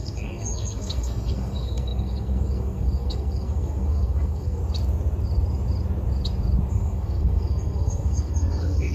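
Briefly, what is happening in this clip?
Outdoor nature ambience: an insect trill pulsing steadily throughout, with several short bird calls, over a steady low rumble.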